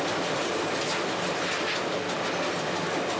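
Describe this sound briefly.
SAR 'Bluebird' broad-gauge diesel railcar running steadily along the track, heard from on board, with the wheels clicking over the rail joints.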